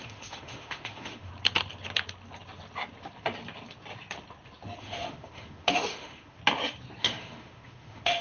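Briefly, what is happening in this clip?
Metal cookware clatter.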